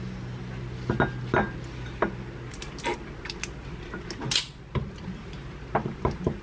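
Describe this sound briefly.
A wooden spoon clinks and scrapes against a glass mug as a thick sauce is stirred, with sharp taps.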